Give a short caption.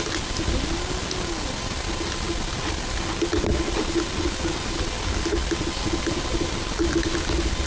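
A craft knife cutting around the seam of a cardboard tube: a continuous rough scraping and rubbing.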